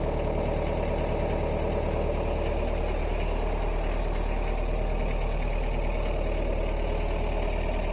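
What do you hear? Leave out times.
McCormick International 432 tractor engine idling steadily.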